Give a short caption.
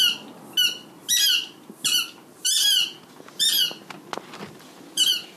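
Dog chewing a squeaky tennis ball.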